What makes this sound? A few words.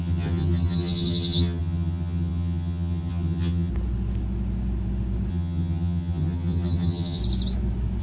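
songbird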